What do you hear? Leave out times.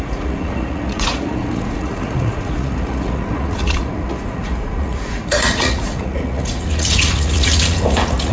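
Raw potato strips being put by hand into a pot of hot water: water splashing and sloshing, with a few sharp splashes.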